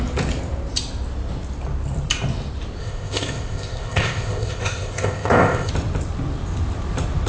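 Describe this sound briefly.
Eating sounds at a table: a spoon clinking and scraping against ceramic plates and bowls, scattered light clicks and taps.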